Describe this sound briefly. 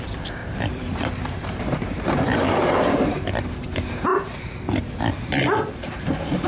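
Pigs calling in several short grunts spread through.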